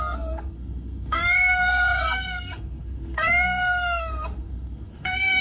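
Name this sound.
cat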